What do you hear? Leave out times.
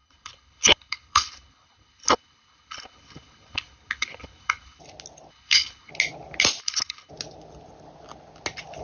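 Small plastic cases clicking open and snapping shut, with sharp clicks scattered irregularly, and sequins and glitter shaken out of them into glass trays. A faint steady hum runs underneath.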